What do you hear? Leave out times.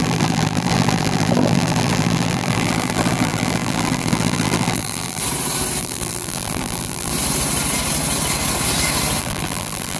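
Homemade bandsaw sawmill running as it saws through old teak, a steady machine drone with the blade cutting. The tone shifts abruptly a few times.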